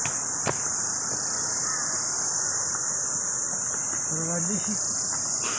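Steady, high-pitched shrilling of an insect chorus, with one sharp click a little under a second in.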